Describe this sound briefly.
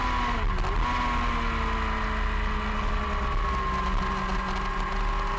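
Onboard sound of a motorcycle engine running hard at track speed.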